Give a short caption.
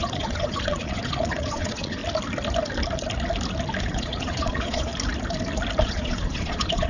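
Steady sound of running, splashing aquarium water with a continuous fine crackle and no break.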